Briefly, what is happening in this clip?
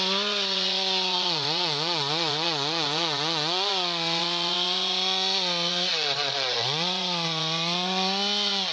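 Two-stroke chainsaw revved in two short bursts.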